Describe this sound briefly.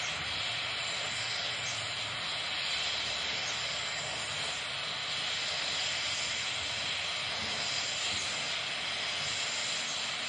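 Gas torch flame running with a steady hiss, held on the rusted impeller hub of a water pump to heat and free the seized impeller.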